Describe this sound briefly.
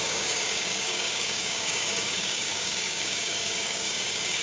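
Roasted peanut skin peeling machine running at a steady level, giving a loud, even, hissing machine noise while peeled kernels pour out.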